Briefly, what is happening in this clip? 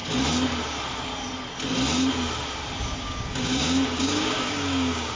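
Exhaust of a 2020 BMW X2 xDrive28i with a 2.0-litre turbocharged four-cylinder engine.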